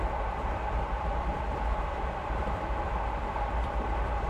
Ingemundebo, Emmaboda, Sverige - Train interieur with open window.
Train interieur with open window. Zoom H6. Øivind Weingaarde.